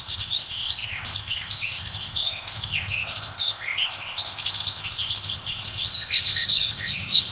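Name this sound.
songbird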